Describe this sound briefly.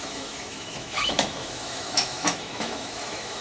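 Refrigerant charging hose being worked off an air conditioner outdoor unit's service-port fitting: scattered metal clicks and knocks from the fitting, with several short hisses of escaping refrigerant.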